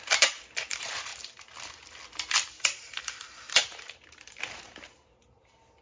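Plastic packaging crinkling and crackling as an item is handled and unwrapped by hand, with a series of sharp irregular crackles that die away about four and a half seconds in.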